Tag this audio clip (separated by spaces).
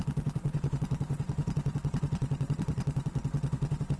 bike engine honda idling japanese japanese-bike motor motorbike motorcycle twin-bike